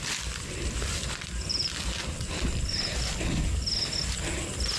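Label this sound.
insects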